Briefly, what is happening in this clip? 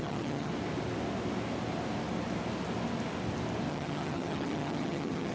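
Steady, even rush of Amtrak passenger cars rolling past on the rails in the rain, with the rain's own hiss blended in and no distinct wheel clicks.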